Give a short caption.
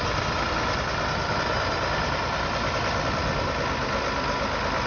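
John Deere 4240 tractor's six-cylinder diesel engine running steadily at low speed as the tractor drives slowly.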